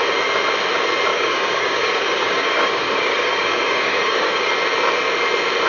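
Steady whir and hiss of an old 286 PC running, its cooling fan and spinning hard drive busy during a virus scan of the disk.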